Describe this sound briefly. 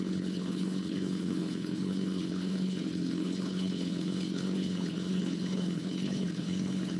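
BMW S1000RR's inline-four engine idling steadily through an Akrapovic exhaust, just after start-up.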